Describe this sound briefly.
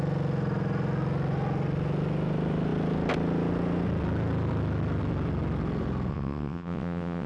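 1996 Honda Shadow 1100's V-twin engine pulling away and accelerating under the rider, its pitch climbing through each gear and dropping at the shifts. The sound jumps abruptly a few times between stretches of riding.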